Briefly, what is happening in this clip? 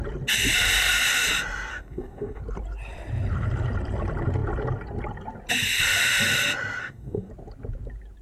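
Scuba diver breathing through an Apeks open-circuit regulator in an OTS Guardian full face mask.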